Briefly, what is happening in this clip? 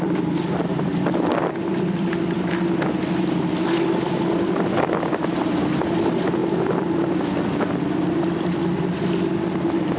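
Motorboat engine running steadily with a constant drone.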